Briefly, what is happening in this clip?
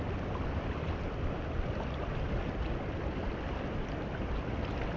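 Shallow, rocky stream water flowing and rippling close by, a steady even rush.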